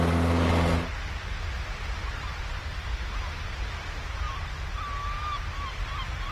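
A lawn mower running with a steady hum cuts off about half a second in. It gives way to a quieter steady rushing background, with a series of short wavering bird calls from about four and a half seconds in.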